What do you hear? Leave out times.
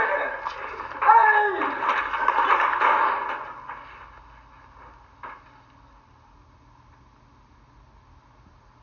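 Indistinct, muffled voices with no clear words, heard through a narrow-band old film soundtrack.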